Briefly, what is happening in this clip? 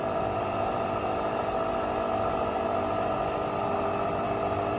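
A portable electric tyre-inflator air compressor runs with a steady mechanical drone while pumping up a car tyre.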